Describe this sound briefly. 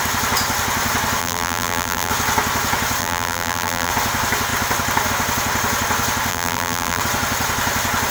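Sawmill's engine running steadily at idle, an even rapid pulsing that does not change.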